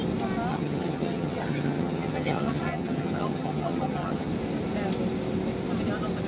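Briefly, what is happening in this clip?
Airliner cabin noise while taxiing: a loud, steady hum of the jet engines and air system with a steady tone running through it, and voices talking over it.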